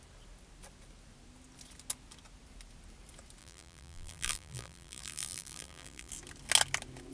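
Inside a stopped car's cabin: a low steady hum, with scattered small clicks, a spell of crinkling rustle about four and a half seconds in, and one sharper click near seven seconds.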